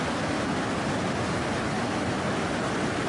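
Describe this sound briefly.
Heavy surf breaking on a sandy shore in a rough sea.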